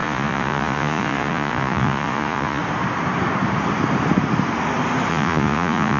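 Wind buffeting the camera's built-in microphone with irregular low rumbles, over a steady wash of distant road traffic noise.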